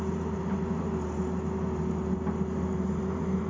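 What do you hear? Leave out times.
Tata Hitachi Zaxis 220LC excavator's diesel engine running steadily and loud, close by, with a constant hum and a steady whine.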